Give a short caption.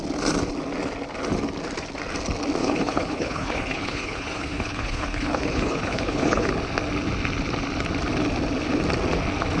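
Mountain bike rolling over a loose gravel track: steady tyre crunch and rattle of the bike, with wind on the microphone.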